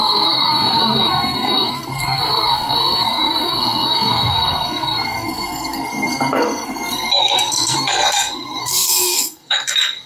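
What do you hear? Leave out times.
Lathe spinning a silver lamp part while a long hand-held tool is pressed and scraped against it, with a steady high whine.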